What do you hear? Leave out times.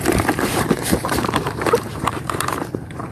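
Irregular small clicks and rustling from hands handling a freshly caught needlefish and the fishing line.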